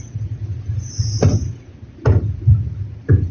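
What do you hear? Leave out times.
Hand work on a pickup truck's door trim.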